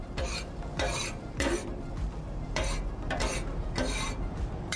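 A metal spatula scrapes and stirs diced onions on a hot steel Blackstone griddle top, with repeated quick scraping strokes about twice a second. The onions sizzle steadily underneath.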